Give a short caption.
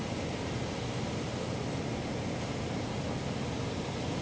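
Air handler running with its heat strips energized: a steady rush of blower air over a low hum.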